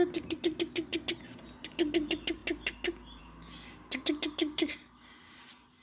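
A man's voice making quick repeated syllables, about eight a second, in three short runs, like a giggling tickle chant.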